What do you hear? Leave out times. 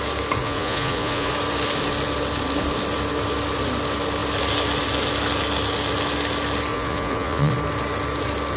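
Sliced bitter gourd (karela) sizzling in hot oil in a kadai while being stirred with a spatula, with the spatula now and then clicking and scraping against the pan. A steady hum runs underneath.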